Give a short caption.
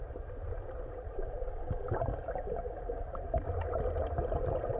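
Muffled underwater noise picked up through an action camera's waterproof housing: a steady low rumble and hiss.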